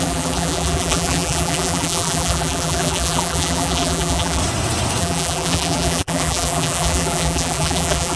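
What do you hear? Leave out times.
Sous-vide rib steak searing in a hot cast iron skillet.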